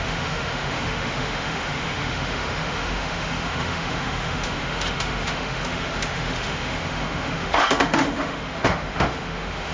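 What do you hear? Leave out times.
A steady mechanical hum, like an appliance or fan running.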